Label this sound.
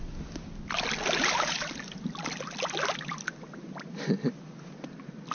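fish splashing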